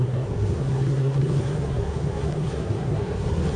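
Steady engine drone and tyre rumble heard from inside the cab of a 4x4 truck driving slowly over a rough dirt track, with one brief bump just after the start.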